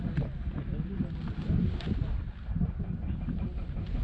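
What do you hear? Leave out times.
Wind buffeting the handheld camera's microphone: a low, uneven rumble that rises and falls without a pattern.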